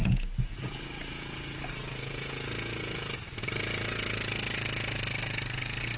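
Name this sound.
ATV engine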